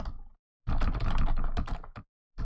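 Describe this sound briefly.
Fast typing on a computer keyboard in two long runs of key clicks.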